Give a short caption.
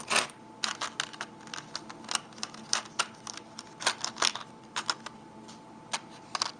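Clear plastic blister tray crackling and clicking in irregular bursts as it is handled and flexed.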